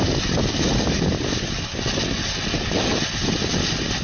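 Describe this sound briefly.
Panda effect fountain firework (ground fountain) spraying sparks with a steady hiss, over low uneven rumbling.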